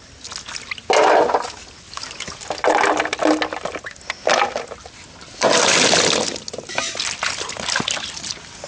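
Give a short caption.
Hands swishing and sloshing chopped vegetables in water in an aluminium basin, washing them, with irregular splashes.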